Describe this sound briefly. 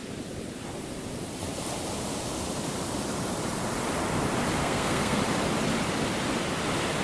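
Ocean surf breaking on the beach, with wind.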